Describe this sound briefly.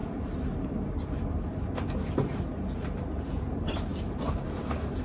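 Hands rubbing and massaging a cat's fur at its neck and chest.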